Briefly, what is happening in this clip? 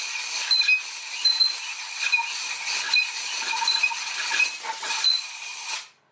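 Compressed-air blow gun blasting swarf out of a freshly drilled head-stud hole in an engine block.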